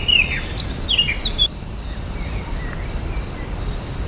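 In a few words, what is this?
songbird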